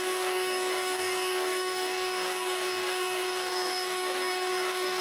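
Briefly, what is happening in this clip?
CNC flat coil winder running, its stepper motors giving a steady whine over a mechanical hiss while it winds a flat spiral coil of super fine enameled copper wire.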